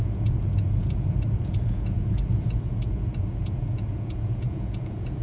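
Steady low road and engine rumble inside a moving car's cabin, with a faint light ticking several times a second.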